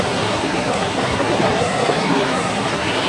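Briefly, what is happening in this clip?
Drawa river flowing with a steady rush of water.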